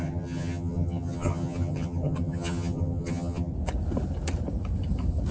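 A person chewing a mouthful of glazed doughnut topped with red sugar: soft, scattered mouth clicks over a low steady hum.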